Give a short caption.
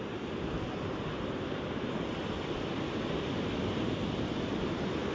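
Surf breaking and washing up a sandy beach: a steady rushing noise.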